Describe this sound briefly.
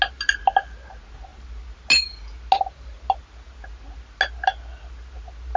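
Bamboo tea stick knocking and scraping against a glass pitcher while raking out wet steeped tea leaves: a string of sharp clinks.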